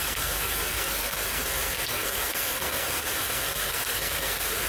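Onions frying in oil in a metal pot: a steady sizzle with a few small pops.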